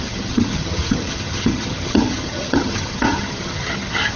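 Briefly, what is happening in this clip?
A knife cutting down through a soft baked yogurt cake.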